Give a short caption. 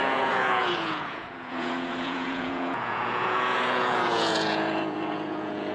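Porsche Cayman GT4's naturally aspirated flat-six running at high revs as the car passes at speed on a race track. Its engine note drops in pitch as it goes by.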